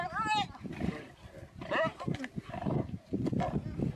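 Hyena giving a high, wavering squeal at the start and another cry about two seconds in, amid low growling from lions fighting over a kill.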